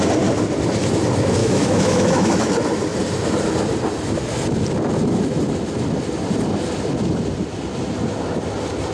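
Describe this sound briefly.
A train moving through the station with a steady running noise of wheels on rails.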